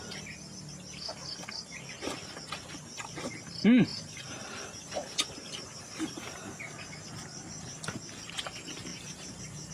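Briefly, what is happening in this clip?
Insects chirring steadily throughout.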